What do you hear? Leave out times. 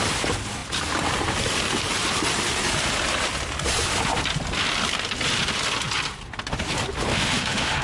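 Plastic bags and bubble wrap crinkling and rustling nonstop as rubbish is rummaged through by hand, with cardboard being shifted and a few sharp knocks.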